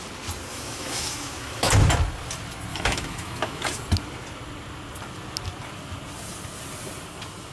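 An RV interior door being opened: a loud knock and rattle about one and a half seconds in, followed by several lighter clicks and knocks.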